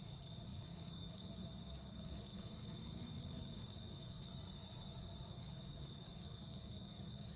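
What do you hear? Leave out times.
Steady, high-pitched drone of insects.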